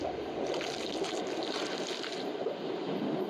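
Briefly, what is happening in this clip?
Watery trickling and bubbling noise, fairly even in level, that fits the underwater ambience played with Google's augmented-reality 3D octopus.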